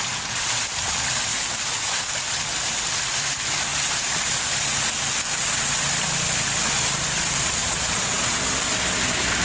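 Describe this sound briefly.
Muddy floodwater from an overflowing river rushing and spilling over a concrete edge onto a flooded road, a steady rush of water.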